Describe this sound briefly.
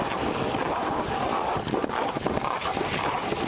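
A snowboard sliding down a packed snow trail, its base and edges scraping over the snow with a steady crackling hiss.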